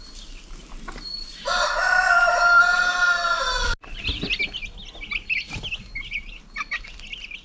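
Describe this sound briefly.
A flock of baby chicks peeping constantly in dense, high chirps.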